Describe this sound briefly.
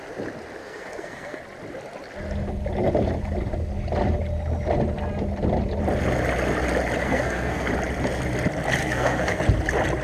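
Water lapping and slapping against the hull of a small boat under way on a lake, with frequent short splashes.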